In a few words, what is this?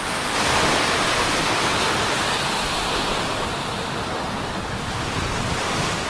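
ocean waves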